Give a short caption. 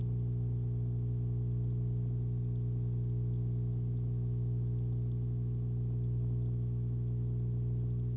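Steady electrical hum with a stack of overtones, unchanging throughout.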